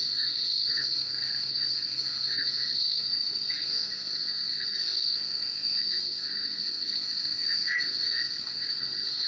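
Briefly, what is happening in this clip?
Night chorus of insects.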